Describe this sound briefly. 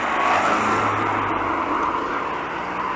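Road traffic.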